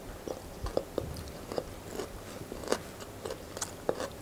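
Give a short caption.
A person chewing and crunching leafy vegetables.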